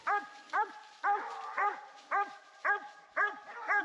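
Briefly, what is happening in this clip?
Coonhound barking at the tree.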